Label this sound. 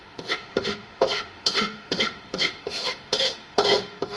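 spatula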